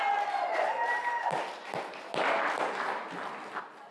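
Indistinct voices, then four sharp knocks about half a second apart, with the sound fading out near the end.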